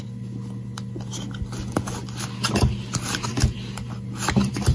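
Football trading cards being flipped through by hand, each card slid from the front of the stack to the back: soft scraping of card stock with several sharp clicks as the card edges snap past each other, over a low steady hum.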